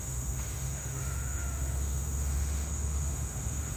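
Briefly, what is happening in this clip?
Insect chorus.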